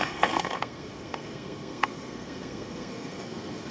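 Light handling clicks and knocks from a Northern Electric rotary desk telephone as it is turned over and held up by hand, mostly in the first second, then two single clicks about a second apart before a low steady hiss.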